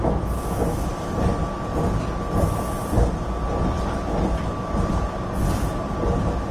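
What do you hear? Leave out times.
Interior ride noise of a GE Silverliner IV electric multiple-unit commuter car running at speed. A steady low rumble of wheels on rail is broken by scattered sharp clacks, with a thin high whine running through much of it.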